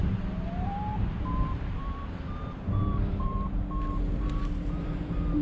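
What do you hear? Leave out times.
Paragliding variometer beeping.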